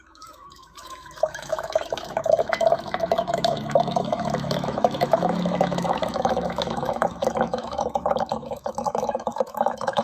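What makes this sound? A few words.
pouring water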